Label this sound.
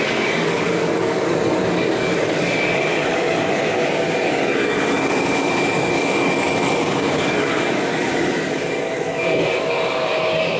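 vacuum cleaner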